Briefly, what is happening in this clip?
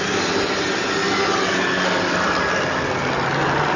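Snowmobile engines running while the sleds ride along a snowy trail, their pitch rising and falling with the throttle.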